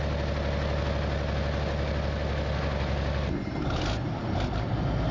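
An armoured vehicle's engine idling steadily with a low, even hum. About three and a half seconds in, the sound turns rougher and a little louder, with a few sharp metallic clicks.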